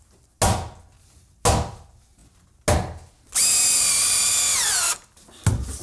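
Four hammer blows about a second apart, knocking a temporary wooden post up tight under the beam. Then a power drill runs for about a second and a half driving a fastener, its pitch dropping as it stops, followed by one more knock.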